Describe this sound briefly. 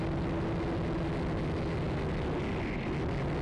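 Syma X5SC quadcopter's four small brushed motors and propellers running steadily in flight, loud and close on its onboard camera's microphone, the pitch wavering slightly as the throttle shifts.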